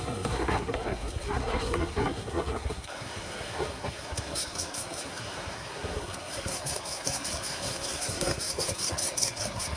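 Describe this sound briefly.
Metal lathe running, turning a steel axle shaft and its flanged end with a cutting tool.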